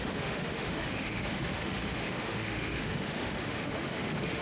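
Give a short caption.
Bumper cars running around an arena, heard from aboard one: a steady, loud engine-and-motion noise with no pauses.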